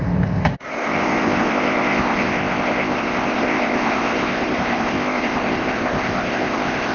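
Rushing whitewater: a steady, even rush of churning river water that cuts in suddenly about half a second in, after a moment of quieter outdoor background.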